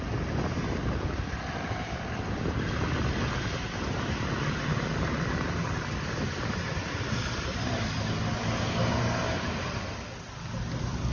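Steady low rumble of running vehicle engines, dipping briefly near the end.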